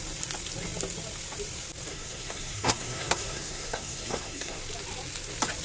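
Sliced onions frying gently in hot oil with garlic and chilli in a nonstick pan, a faint steady sizzle with scattered crackles. A spatula stirs them, clicking against the pan, with one sharper click about two and a half seconds in.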